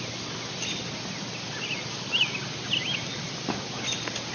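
Outdoor rural background: a steady high hiss with a few short bird chirps around the middle, and one faint click a little before the end.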